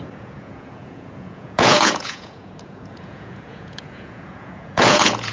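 Two shots from a Walther PPS subcompact pistol, a little over three seconds apart, each a sharp crack with a brief ring-out.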